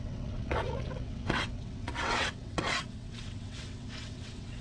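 Chef's knife blade scraping diced onion and porcini off a plastic cutting board into a frying pan: about five quick rasping strokes in the first three seconds, then fainter scrapes, over a steady low hum.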